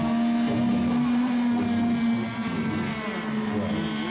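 Several radio-controlled race boats' engines running at full speed together. Their whining pitches rise and fall as the boats pass and turn.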